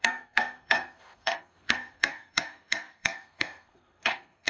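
Ball-pein hammer tapping on cast-iron machine parts in a steady run of about three blows a second, each with a short metallic ring, with a brief pause near the end. The hammering works at freeing a retaining collar and stuck bevel gear from the drill's bed.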